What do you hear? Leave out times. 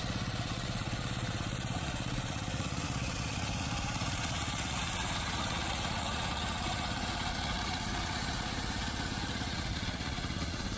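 Power tiller's single-cylinder diesel engine running steadily while it drives a rotavator through wet paddy mud.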